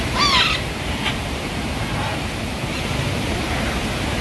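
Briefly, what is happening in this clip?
Birds calling: many short calls, one at a time, scattered throughout.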